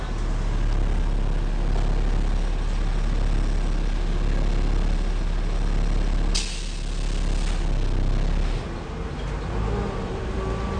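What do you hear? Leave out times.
Volvo B7TL double-decker bus heard from inside, running with a heavy low rumble and the engine cooling fan's hoover-like whine.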